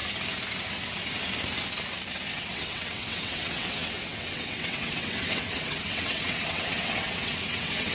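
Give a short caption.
Steam car wash gun spraying a steady jet of steam onto a car's bodywork, giving a continuous high hiss.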